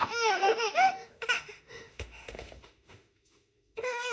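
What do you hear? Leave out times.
A man and a baby laughing hard in long fits of belly laughter, in three bouts.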